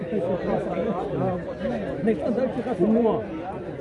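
Several people talking at once: overlapping conversational chatter among a small group, with no single clear voice.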